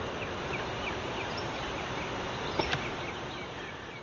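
Backyard ambience: a steady hiss with a small repeated chirping, about three chirps a second, and one sharp click about three seconds in.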